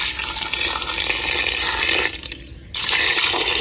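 A stream of water pouring into a steel pressure cooker and splashing onto goat bones and masala. It breaks off for about half a second a little past halfway, then resumes.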